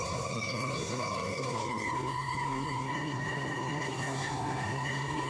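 Tiller ladder fire truck's siren heard from inside the cab, holding a steady high wail that sinks lower around the middle and winds back up near the end, over the steady drone of the truck's engine.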